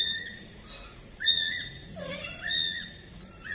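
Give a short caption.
Very young kittens mewing over and over.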